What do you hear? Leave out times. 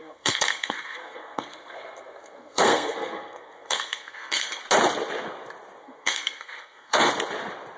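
Rifle shots on an outdoor firing range: about nine sharp shots at irregular spacing and varying loudness, too many for one bolt-action rifle, so several guns are firing. Each shot trails off in a short echo.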